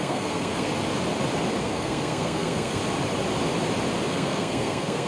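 The Durance river in flood, fast and turbulent, rushing past a bridge pier: a steady, unbroken noise of churning floodwater.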